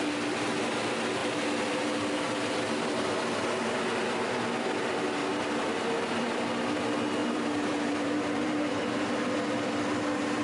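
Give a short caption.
Höcker Polytechnik centrifugal extraction fan running at steady speed: a loud, even rush of air with a steady hum.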